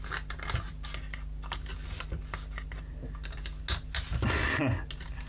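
Light, irregular plastic clicks and taps from a toy robot hand as its fingers grip a round disc and it is moved about over a wooden board. About four and a half seconds in, a short voiced sound from a person is the loudest thing.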